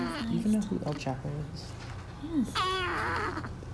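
Newborn baby fussing with two short cries, one at the start and another about three seconds in that falls in pitch.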